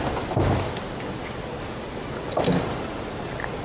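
Two soft knocks about half a second apart, then faint steady background noise with one more short knock a little past halfway.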